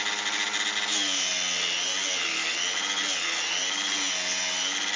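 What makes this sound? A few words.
power tool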